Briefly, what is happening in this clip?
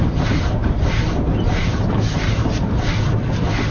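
W class steam locomotive working upgrade.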